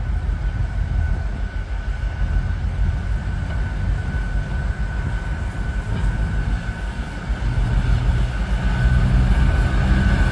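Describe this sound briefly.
M62-series diesel locomotive running under power as it approaches and passes close by.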